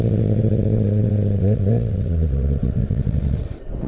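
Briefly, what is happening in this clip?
Kawasaki ZX-6R sport bike's inline-four engine running at steady low revs on the move.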